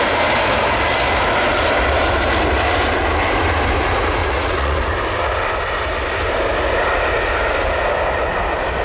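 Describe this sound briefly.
Four GE CF6-80C2 turbofans of a Boeing 747-400 freighter at takeoff power on the takeoff roll.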